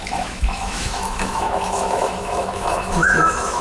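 Water poured from a kettle into a mug. A short squeak about three seconds in.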